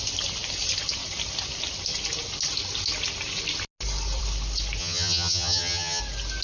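Spring rolls deep-frying in hot oil in a pot: a steady sizzle with scattered pops and crackles. The sound cuts out for a moment about three and a half seconds in, then goes on over a low hum.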